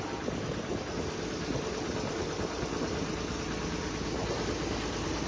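River ferry's engine running steadily, a low, continuous drone heard from the passenger deck while the boat crosses the river.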